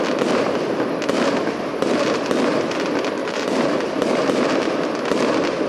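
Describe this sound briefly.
Fireworks display: aerial shells bursting in a dense, continuous run of bangs and crackles.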